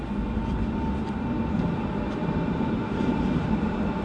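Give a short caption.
Electric tram passing along the street.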